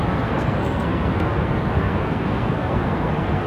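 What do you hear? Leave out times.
Steady rushing noise of ocean surf breaking far below, mixed with a low, unsteady wind rumble on the microphone.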